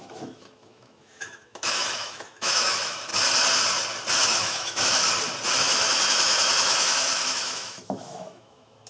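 Electric whisk beating egg yolks and sugar in a bowl. It starts about a second in with several short on-off bursts, then runs steadily for a couple of seconds and stops near the end.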